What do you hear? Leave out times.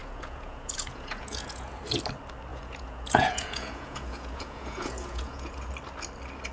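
Close-miked eating: a person chewing mouthfuls of rice and stew, with scattered sharp clicks and knocks of a wooden spoon against a bowl.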